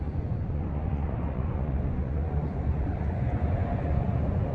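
Steady rumble of passing engine noise, with a faint steady whine that comes in about halfway and grows a little louder.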